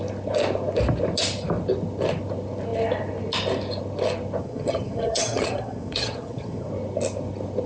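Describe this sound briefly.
A person chewing raw green bell pepper pieces, with irregular crisp crunches and small clicks throughout. A faint steady hum lies beneath.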